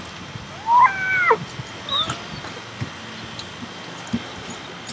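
A cat meows once, about a second in: a single drawn-out meow that rises a little, holds, then drops away at the end.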